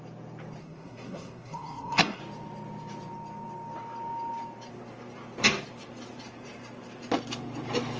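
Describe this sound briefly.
Steady low hum of a running kitchen appliance.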